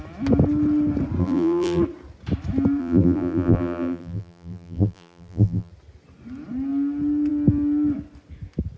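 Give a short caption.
Cattle in the yards mooing.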